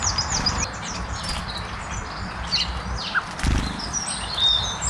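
Small garden birds chirping with short high calls, a quick run of them at the start and more near the end, over a low outdoor background rumble. A soft thump about three and a half seconds in.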